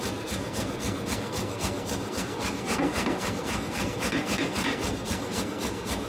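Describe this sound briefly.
Power hammer forging a hot steel block.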